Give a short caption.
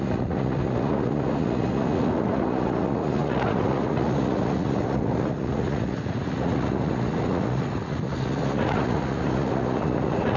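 Wind buffeting the phone microphone over road and engine noise from a moving two-wheeler, with about eight sharp knocks scattered through it.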